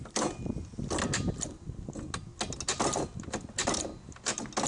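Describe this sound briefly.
Mechanical shift paddles on a shifter kart worked over and over with the engine off.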